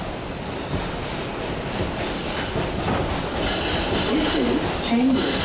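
R142 subway car running through a tunnel, heard from inside the car: a steady rumble of wheels on rail with a sharp clack about three seconds in, getting louder toward the end.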